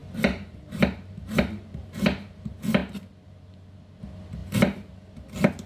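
Kitchen knife chopping through a firm vegetable onto a cutting board: seven sharp knocks, five at an even pace of about one every half second or so, then a pause and two more.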